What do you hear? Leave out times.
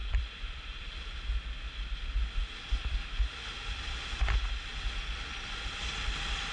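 Skis sliding downhill on snow, with wind buffeting the microphone as a low rumble throughout.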